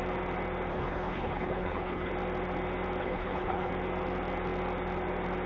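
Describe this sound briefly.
A loud, steady mechanical drone with a constant hum, like a machine running unattended in the shop.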